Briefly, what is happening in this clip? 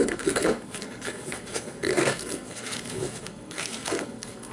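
Paper coffee filters crinkling and rustling as they are pulled off the tops of glass jars, in irregular bursts with small sharp clicks and knocks between them.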